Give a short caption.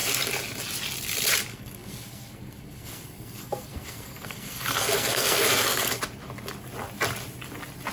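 Thick, watery paste being squeezed and worked.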